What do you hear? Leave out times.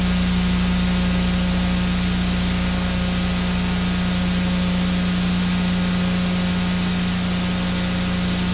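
Steady hiss with a constant low electrical hum and nothing else: the noise floor of a silent home movie's transfer.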